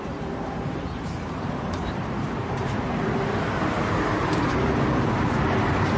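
Road traffic rumble from a motor vehicle on the street, growing steadily louder.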